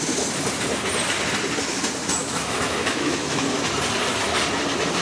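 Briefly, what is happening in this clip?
A long freight train's cars rolling past at speed: empty centerbeam flatcars, covered hoppers and gondolas make a steady rumble of steel wheels on rail, with wheels clicking over the rail joints.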